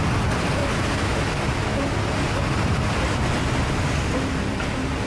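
Ambient soundtrack: a steady, rushing noise like wind or surf, with low held tones underneath.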